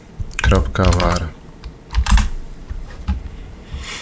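Keystrokes on a computer keyboard, a few separate presses, with a man's voice mumbling briefly about a second in.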